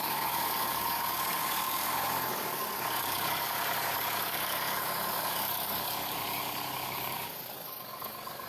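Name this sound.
tractor engine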